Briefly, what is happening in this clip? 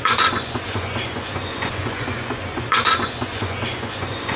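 Steel kitchen utensils clinking.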